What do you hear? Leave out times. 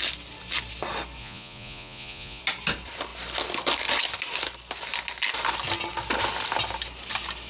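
Kitchen prep sounds.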